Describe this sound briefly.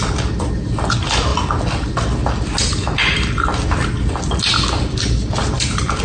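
Close-miked chewing and biting of goat meat off the bone, a scatter of irregular small clicks and crunches.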